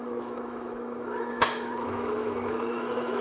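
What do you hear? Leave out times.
Electric stand mixer running at medium speed, its motor giving a steady hum as the flat beater creams softened butter in a glass bowl.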